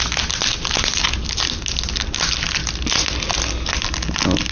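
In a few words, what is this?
foil wrapper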